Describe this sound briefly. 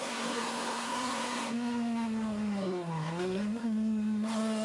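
Acura Integra Type R's four-cylinder VTEC engine, heard from inside the cabin, running hard at high revs.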